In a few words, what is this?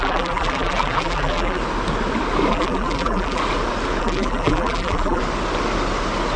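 river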